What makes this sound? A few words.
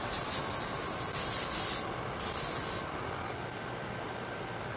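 airbrush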